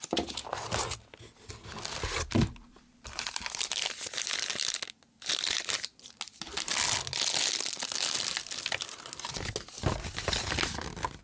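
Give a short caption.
Plastic snack wrappers and packaging crinkling, rustling and tearing as the items are handled out of a cardboard box.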